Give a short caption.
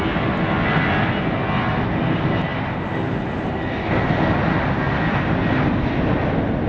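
Boeing 737-800 jet engines (CFM56-7B turbofans) at takeoff thrust during the takeoff roll: a loud, steady rushing jet noise with a thin high whine over it.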